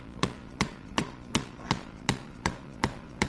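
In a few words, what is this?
angle grinder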